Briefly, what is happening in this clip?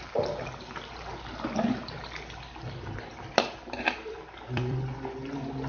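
Sardines and onions simmering and bubbling in broth in a wok, stirred with a metal ladle.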